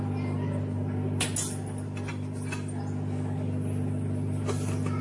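Metal ladle clinking against a pressure cooker as the khichdi is stirred, then the cooker lid being handled and set on with a light metallic knock, over a steady low hum.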